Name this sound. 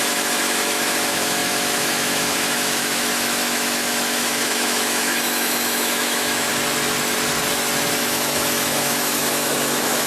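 pressure washer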